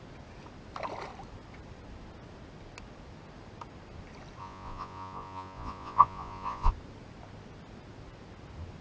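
A hooked bass splashing briefly at the surface about half a second in, then scattered small clicks. A sharp knock and a low thump follow about a second apart as the fish is brought aboard the boat.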